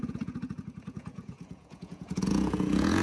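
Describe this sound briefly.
Motorcycle engine revved in quick throttle blips that rise and fall in pitch.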